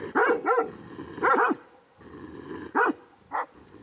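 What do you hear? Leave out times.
A dog barking loudly in repeated bouts of quick barks, with short pauses between the bouts.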